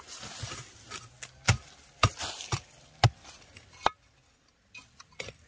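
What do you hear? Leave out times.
Kitchen utensils and cookware being handled: scattered sharp clinks and knocks.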